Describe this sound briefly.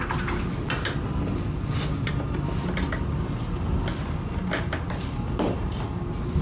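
Scattered light clicks and taps, several in quick pairs, as a paintbrush knocks against a watercolour paint box and its mixing palette while picking up paint.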